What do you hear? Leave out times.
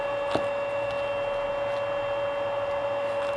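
Steady electrical hum at one pitch.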